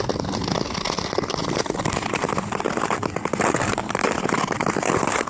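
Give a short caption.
Nordic skate blades gliding and scraping over snow-dusted natural lake ice, a dense crackling patter.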